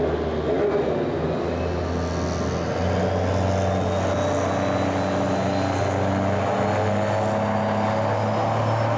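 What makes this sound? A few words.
race cars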